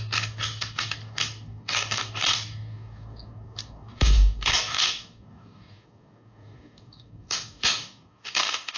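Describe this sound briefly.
Glock 19-pattern pistol's slide being worked back and forth by hand on greased frame rails, giving repeated sharp metallic clicks, often in quick pairs.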